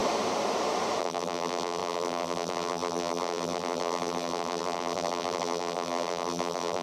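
Steady rushing air noise from a 600 W FM broadcast transmitter's cooling fans, heard up close, with a faint steady hum underneath.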